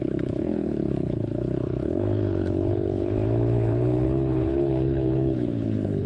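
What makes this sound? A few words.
dirt bike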